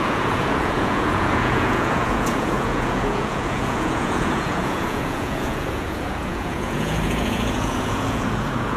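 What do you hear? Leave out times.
Street traffic on a rain-wet road: cars passing with tyres hissing on the wet tarmac, the sound swelling and fading as each passes.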